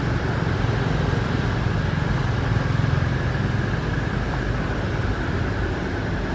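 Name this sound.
ambient rumble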